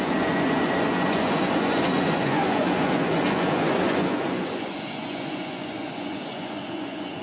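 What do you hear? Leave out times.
A passenger train running into the station: a loud, steady rush of wheels on rail with wheel squeal.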